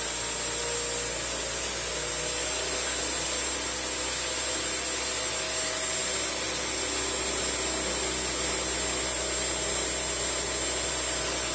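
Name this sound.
electric motor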